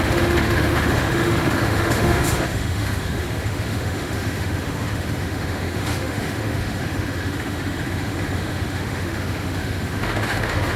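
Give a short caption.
TAFE farm tractor's diesel engine running at idle, a steady low drone.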